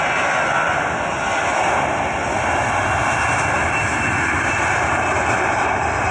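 Airbus A320-family airliner's jet engines running loud and steady as it rolls along the runway: a broad, even rushing noise.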